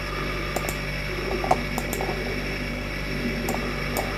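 A few scattered, light computer mouse clicks, about half a dozen, over a low steady hum.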